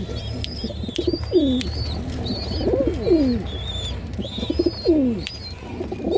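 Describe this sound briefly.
Domestic pigeon cooing over and over, each coo a short call that falls in pitch.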